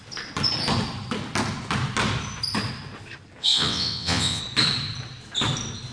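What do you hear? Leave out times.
Basketballs bouncing on a hardwood gym floor in irregular thuds, several players dribbling at once, with short high sneaker squeaks in between.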